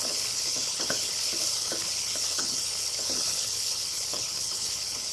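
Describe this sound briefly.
Chopped onions and cumin seeds sizzling in mustard oil in a pressure cooker, stirred with a spatula that scrapes and taps against the metal pot.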